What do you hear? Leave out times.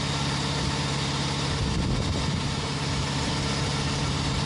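Milking system's vacuum pump running steadily while cold rinse water is drawn up the wash hose from a jar for the final rinse of the pipeline, with a hiss of air and water over the pump.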